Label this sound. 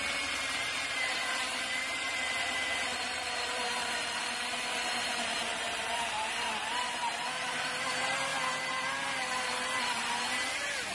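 chainsaw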